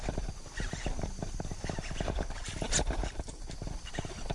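A fishing reel clicking rapidly and steadily as the rod is loaded by a hooked charcoal snakehead, with a low rumble underneath.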